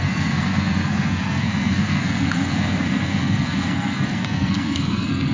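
Yanmar combine harvester's engine running steadily while harvesting rice, a low, even rumble.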